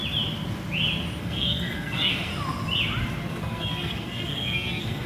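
Wild songbirds singing in the background: five short swooping chirps, about one every two-thirds of a second over the first three seconds, then fainter drawn-out whistled notes, over steady low outdoor background noise.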